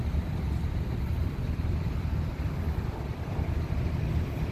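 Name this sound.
vehicle engine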